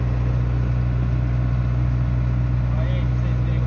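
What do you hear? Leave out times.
Mercedes-Benz 608 truck's diesel engine running steadily at highway cruise, heard inside the cab.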